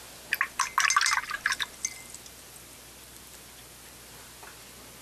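Watercolour brush rinsed in a glass water jar: about a second of quick clinks of the brush against the glass with water splashing, then a short ring from the glass.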